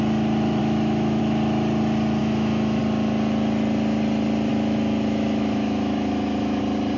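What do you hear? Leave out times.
Freshly rebuilt Volvo Penta 5.7 V8 marine engine running on a test stand.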